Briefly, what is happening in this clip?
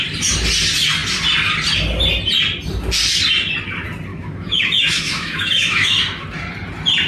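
Several pet budgerigars chattering and chirping without a break, a dense run of quick high calls.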